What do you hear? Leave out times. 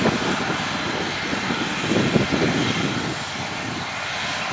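Distant John Deere four-wheel-drive tractor engine droning steadily under load as it pulls an air seeder, with gusty low rumbling coming and going.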